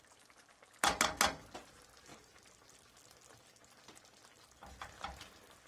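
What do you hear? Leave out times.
Black plastic spoon stirring through a thick simmering bisque in a nonstick pan.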